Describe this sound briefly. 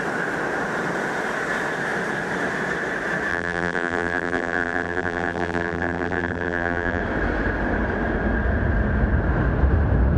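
New York City subway train passing through an underground station: a steady rumble and rattle of wheels on rail.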